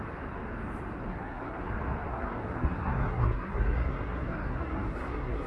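City traffic ambience: a steady noise of road traffic, with a low rumble that swells about three seconds in as a vehicle passes close by.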